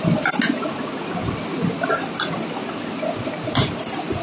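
A few short, light plastic clicks from a small Bluetooth speaker's casing being handled and pulled apart, the loudest about three and a half seconds in; near silence between them.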